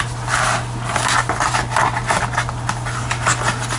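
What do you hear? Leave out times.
Paper pages and card tags of a handmade junk journal being handled and turned: scattered soft rustles, crinkles and light taps, over a faint steady low hum.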